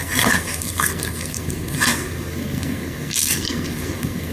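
Wet, crumbly soap squeezed and crushed in the hands, crunching three times about a second and a half apart, with faint crackles in between.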